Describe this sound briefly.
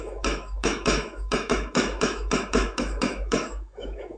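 A pen tapping and clicking against a writing board as code is handwritten.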